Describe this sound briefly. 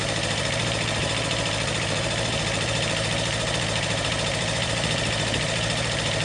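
Two-cylinder Yanmar diesel engine of an IHI 9NX2 mini excavator running steadily at a constant speed.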